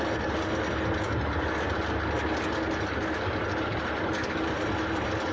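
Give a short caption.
Roller coaster lift-hill chain hauling the car up the slope.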